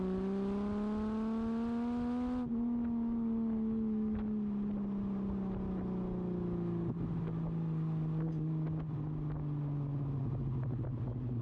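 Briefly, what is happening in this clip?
Ford AU Falcon's inline-six engine note through extractors, a high-flow cat and a 2.5-inch catback exhaust with a centre muffler. It climbs in pitch under acceleration, falls away slowly as the car slows, climbs again and falls again.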